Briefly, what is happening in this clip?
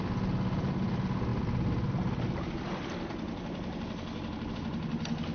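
Small boat's outboard motor running steadily at low speed.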